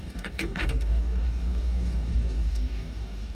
Greater London, Vereinigtes Königreich - London - Inside the call box vis-à-vis St. Pancras after the 'In the Field' symposium
London - Inside the call box vis-à-vis St. Pancras after the 'In the Field' symposium.
'In the Field' - a symposium 'exploring the art and craft of field recording' - ended only a few minutes before. Presenters included Ximena Alarcón, Angus Carlyle, Des Coulam, Peter Cusack, Simon Elliott, Felicity Ford, Zoe Irvine, Christina Kubisch, Udo Noll – Radio Aporee, Cheryl Tipp, David Vélez, Chris Watson, and Mark Peter Wright.
[I used a Hi-MD-recorder Sony MZ-NH900 with external microphone Beyerdynamic MCE 82].
UK, 16 February 2013